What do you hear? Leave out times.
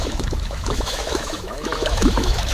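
Small waves lapping and gurgling against the side of a boat, with irregular little splashes, under a low wind rumble.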